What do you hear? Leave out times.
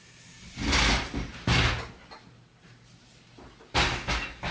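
Handling noises of hard objects being moved on a work surface: three bouts of scraping and rubbing.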